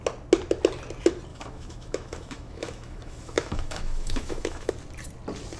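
Small clicks and mouth noises of someone sucking and chewing a sour hard candy, with some light paper rustling. The sounds grow louder and busier about halfway through.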